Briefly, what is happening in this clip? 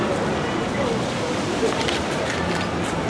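Indistinct low talking of people standing close by, no clear words, over a steady outdoor background.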